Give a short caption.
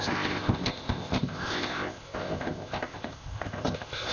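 Continuous clicking, rattling and rustling of hard plastic being handled, as the flush control panel of a Thetford C250 cassette toilet is worked out of its housing and a replacement part's packaging is handled.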